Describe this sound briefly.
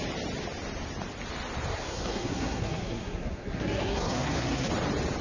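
Small ocean waves breaking on a sandy beach and washing up the sand.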